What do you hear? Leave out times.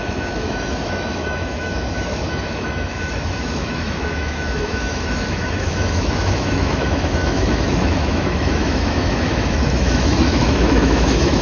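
Cars of a Norfolk Southern manifest freight train rolling past at a grade crossing.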